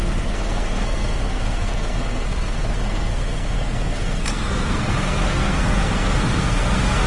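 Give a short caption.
Car driving in city traffic: a steady low engine and road rumble.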